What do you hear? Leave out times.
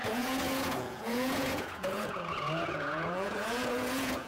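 Mazda RX-7's rotary engine revving up and down over a continuous screech of spinning tyres as the car does donuts.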